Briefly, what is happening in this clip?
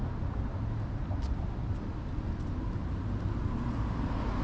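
Road traffic on a busy city street: a steady rumble of passing cars.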